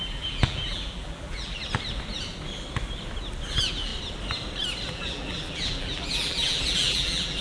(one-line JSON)
{"title": "Rheinpromenade, Mannheim, Deutschland - Sportplatz Schnickenloch", "date": "2022-05-30 19:07:00", "description": "Sportplatz, Aufwärmen beim Fußball, Jogger dreht Runden, zwei junge Menschen üben Cricket, Vögel, Abendsonne, junge Familie läuft hinter mir vorbei, Wind, Urban", "latitude": "49.48", "longitude": "8.46", "altitude": "97", "timezone": "Europe/Berlin"}